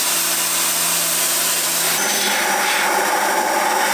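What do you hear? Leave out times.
Pressure washer running and spraying water into the engine compartment of a jet ski hull.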